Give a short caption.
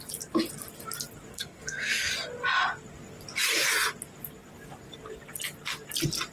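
Close-miked eating sounds: irregular wet chewing and mouth noises as rice and curry are eaten by hand, with fingers mixing rice on a metal plate.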